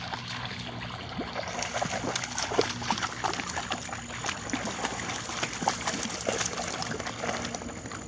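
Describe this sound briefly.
Pond water splashing and sloshing as a boxer wades and Labrador puppies paddle through it, with many small irregular splashes.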